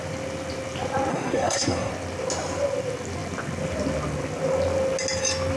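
Slotted metal spatula clinking against a steel frying pan and a glass bowl as fried patties are lifted out of the oil and set down. There is a sharp clink about one and a half seconds in and a quick cluster of clinks about five seconds in, over a faint steady hum.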